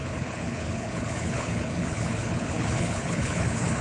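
Twin RGE-24 diesel-electric locomotives approaching at the head of a freight train: a steady low engine rumble that grows slowly louder as they draw near.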